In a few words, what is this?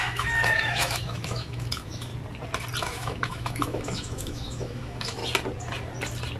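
rooster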